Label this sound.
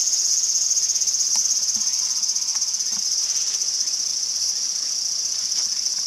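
insects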